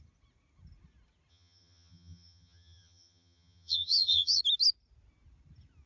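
A caged papa-capim (Sporophila seedeater) sings one short phrase of about half a dozen quick, high notes that rise and fall, lasting about a second and starting some three and a half seconds in.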